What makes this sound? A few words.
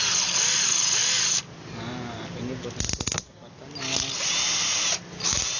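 cordless drill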